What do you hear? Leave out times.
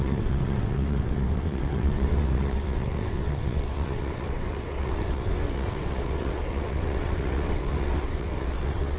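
Steady road noise inside a moving car's cabin: tyres and wind at highway speed, an even low noise with no breaks.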